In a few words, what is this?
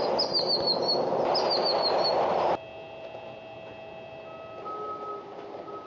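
bird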